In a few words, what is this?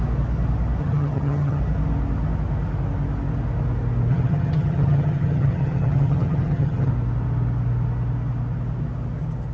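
ship engine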